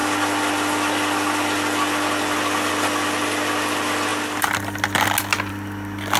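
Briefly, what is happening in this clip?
Pumped wort running into a stainless boil keggle during the fly sparge.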